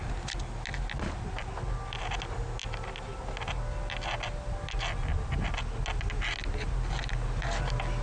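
Boxing gloves landing during sparring: an irregular series of sharp slaps and smacks from punches and blocks, busiest and loudest near the end along with a low rumble.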